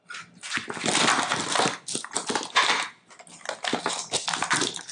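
Hard candies crackling and snapping loose as a candy mold tray is twisted and flexed to pop them out, a dense run of clicks that starts a fraction of a second in and keeps going.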